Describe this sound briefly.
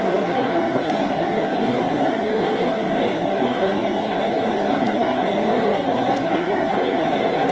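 Two diesel-electric freight locomotives idling with a steady hum, heard from inside a car.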